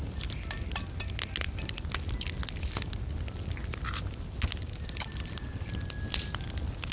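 An egg cracked onto mashed potato in a metal pan, with scattered sharp clicks and taps of hands working the pan, over a steady low rumble.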